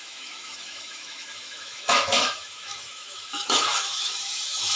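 Steel ladle and bowl clinking and scraping against a steel cooking pot as chopped tomatoes are tipped in and stirred into the frying chicken masala: a small click at the start, two sharp clinks about two seconds in, another near four seconds, then scraping.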